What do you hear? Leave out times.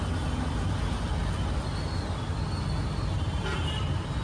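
Steady rumble of road traffic.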